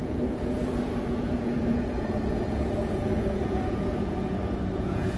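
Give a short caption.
Double-deck RER C commuter train running into an underground station and braking to a stop.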